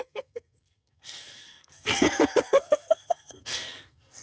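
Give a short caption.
A person laughing hard in several bouts of quick, rapid-fire "ha" pulses that fall in pitch, with breathy intakes between them.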